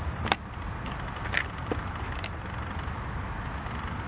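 Handling noise from a handheld camera: three sharp clicks, about half a second, a second and a half, and two and a half seconds in, over a steady low rumble.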